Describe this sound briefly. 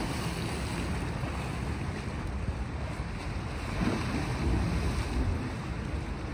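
Small sea waves washing against a rocky shore, with wind buffeting the microphone.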